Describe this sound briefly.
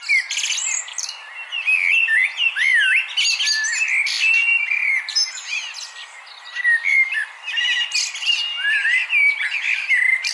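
Birdsong.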